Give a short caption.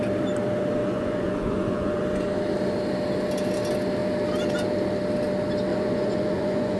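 Road paver's diesel engine running steadily.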